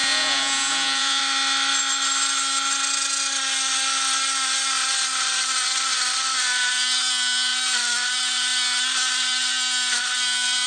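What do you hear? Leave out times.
Older brushed Makita 18V oscillating multitool running with a steady, noisy hum while its metal-cutting blade cuts through a steel nail in a board.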